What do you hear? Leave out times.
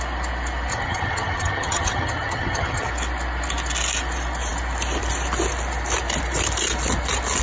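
Serrated knife sawing into a crisp-skinned roast chicken.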